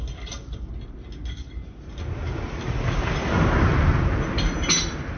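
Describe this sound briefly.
Light metallic clinks of hands and tools at a car's wheel hub during a tyre change.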